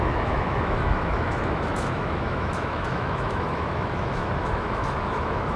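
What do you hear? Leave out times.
Jet engines of a four-engine Boeing 747-400 freighter roaring as it climbs away after takeoff.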